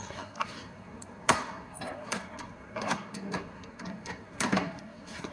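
Sharp metallic clicks and knocks of steel locking pliers being handled and repositioned on a car's replacement rear quarter panel flange. The loudest is a clack about a second in. A steady low hum runs underneath.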